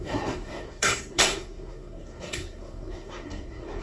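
A few light clinks of a metal fork against a frying pan: two close together about a second in and one more a second later.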